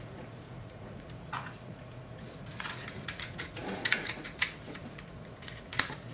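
Scattered light clicks and taps of a Steel Legend Kshatriya mecha figure's binder parts being handled, with its funnels being pegged back into the extended binder; a busier run of clicks comes about halfway through. A faint steady hum lies underneath.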